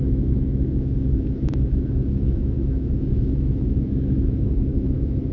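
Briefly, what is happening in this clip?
Steady low rumble and hum of an idling vehicle engine.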